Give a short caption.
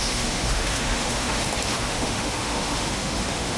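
Swimming-pool water splashing and lapping as a steady rushing wash, with a few faint clicks.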